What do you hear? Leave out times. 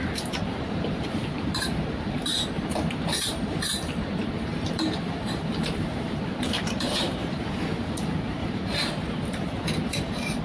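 Forks clinking and scraping against stainless-steel plates while noodles are eaten, in short sharp clinks at irregular intervals.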